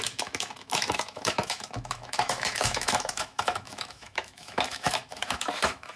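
Packaging and small craft supplies being handled and unpacked: a rapid, irregular run of clicks, taps and rustles.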